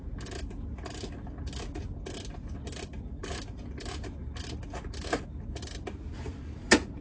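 A Smiths mechanical clock being wound by hand: its winding ratchet clicks in short strokes, about two a second. A single sharp click comes near the end.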